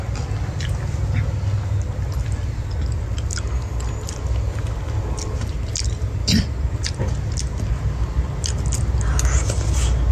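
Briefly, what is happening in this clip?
A person biting and chewing grilled cassava, with scattered short crunches and clicks over a steady low rumble.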